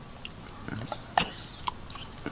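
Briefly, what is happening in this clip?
A husky biting and chewing raw broccoli held out by hand, with irregular sharp crunches.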